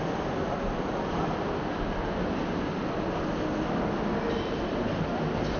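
Indoor shopping-mall ambience: a steady din of distant crowd chatter over a constant rumbling hum, echoing in a large enclosed hall.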